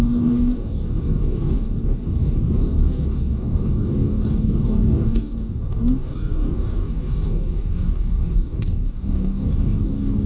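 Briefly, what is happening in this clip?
Porsche Boxster's engine heard from inside the cabin under hard driving, its pitch rising again and again under acceleration and dropping at each gear change or lift for a corner. A steady low rumble of road and wind noise runs underneath.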